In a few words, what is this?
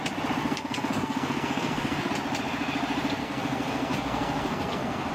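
locomotive engine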